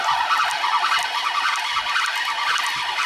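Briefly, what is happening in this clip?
Spinning reel being cranked steadily, a continuous whirring gear whine, as a fish that has just struck the trolled lure is reeled in.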